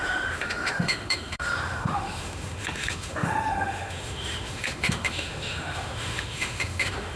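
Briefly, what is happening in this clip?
Chickens clucking and calling throughout, with several sharp knocks of a knife coming down on a wooden cutting board as limes are cut into wedges.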